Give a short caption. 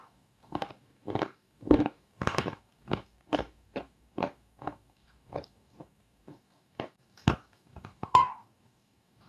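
Dry edible chalk of the 'Giant' variety bitten and chewed close to the microphone.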